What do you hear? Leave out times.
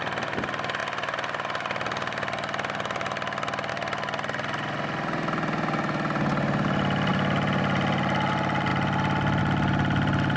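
Kubota ZT155 power tiller's single-cylinder diesel engine running hard under load as it drags a loaded trailer through sticky mud.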